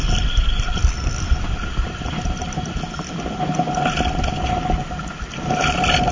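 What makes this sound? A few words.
wind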